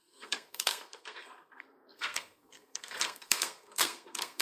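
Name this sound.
plastic film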